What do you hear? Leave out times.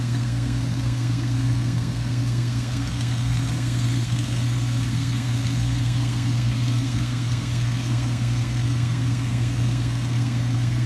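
Beef steak sizzling in a frying pan as an even hiss, over a steady low hum that is the loudest part of the sound.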